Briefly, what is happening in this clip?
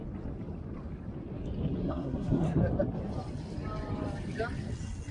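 Wind noise on the microphone and choppy sea around a small inflatable boat, with scattered indistinct voices.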